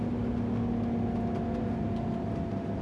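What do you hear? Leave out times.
Scania OmniCity bus heard from inside the saloon while under way: a steady engine and drivetrain drone with a held whine over the road rumble.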